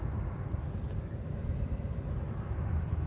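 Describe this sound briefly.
Wind buffeting a handheld phone's microphone outdoors: a steady, rough low rumble with a hiss above it.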